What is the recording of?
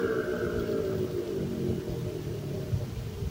Sound effects > Objects / House appliances
hd-off
A broken hard disk spinning powered off.
electric-motor, machine, noise